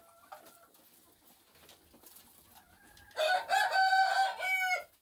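A rooster crowing once, loudly, starting about three seconds in and lasting under two seconds, after a faint short call near the start.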